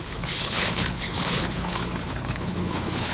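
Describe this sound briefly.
Nylon hiking pack and foam sleeping mat being handled.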